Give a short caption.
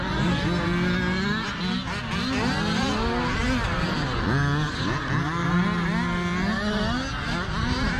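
Several large-scale RC cars' small two-stroke engines racing together, each revving up and falling off repeatedly so the pitches keep rising and falling over one another.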